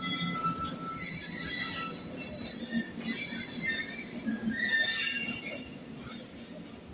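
Steel wheels of a moving WAG9 electric locomotive squealing against the rails: several high squealing tones that shift and come and go over a low rumble, loudest about five seconds in.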